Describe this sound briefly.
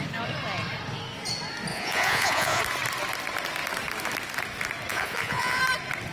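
Basketball bouncing on a hardwood gym floor as players dribble, echoing in the gym.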